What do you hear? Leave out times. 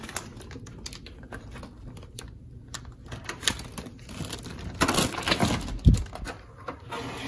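Hotel room door being unlocked and opened.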